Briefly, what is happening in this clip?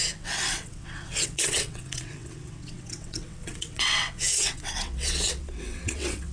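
A person chewing food close to the microphone, with sharp crunches scattered irregularly through. A steady low hum runs underneath.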